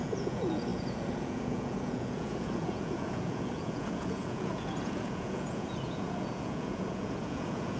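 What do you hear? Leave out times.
Steady rushing outdoor noise at an even level.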